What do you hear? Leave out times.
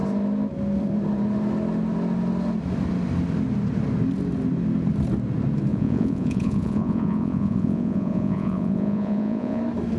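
Subaru Impreza STI's turbocharged 2.5-litre flat-four with a Milltek exhaust, heard from inside the cabin while being driven hard. The engine note climbs in pitch and drops back over and over as the car accelerates, shifts and lifts for corners.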